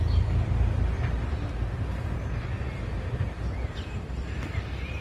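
Diesel railbus engine rumbling low and fading as it pulls away down the line, with a few faint bird chirps near the end.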